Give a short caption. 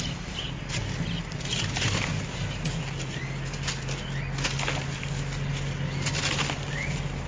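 Hands crushing and crumbling dry cement lumps in a tub, with scattered gritty crunches. Birds chirp now and then over a steady low hum.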